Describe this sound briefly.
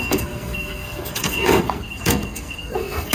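Sticker vending machine being worked.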